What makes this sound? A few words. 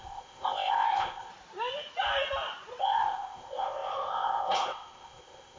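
voice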